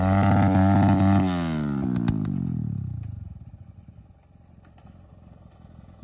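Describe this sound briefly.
Small engine running steadily.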